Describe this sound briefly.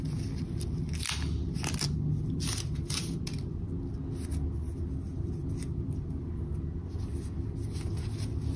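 Gloved hands handling plastic packaging and the charger cable. A few scattered sharp clicks and crinkles come over a faint steady low hum.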